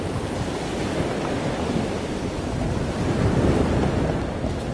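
Wind buffeting the microphone over the wash of open water and small waves, a steady rushing noise with no distinct events.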